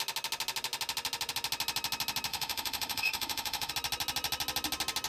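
Motorcycle fuel injectors from a Honda RC45 being pulsed on an injector flow-test bench: a rapid, even ticking of about ten clicks a second with a steady tone beneath, and one louder click about three seconds in. This is a test of their spray pattern and flow.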